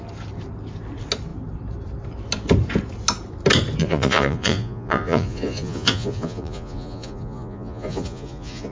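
Irregular metallic clinks and knocks as a new anti-roll bar stabilizer link is worked by hand into its suspension mounts. The knocks bunch up in the middle and thin out toward the end.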